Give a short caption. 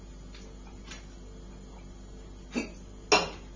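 Half a dozen light clinks and knocks of a drink can and a ceramic plate being handled.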